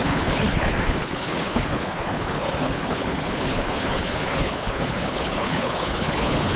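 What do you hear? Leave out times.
Steady, loud rushing of fast-flowing river water, an even noise with no let-up.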